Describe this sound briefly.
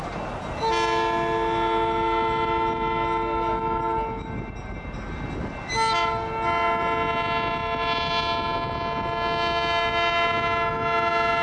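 Skunk Train locomotive sounding a multi-note chord signal in three long blasts.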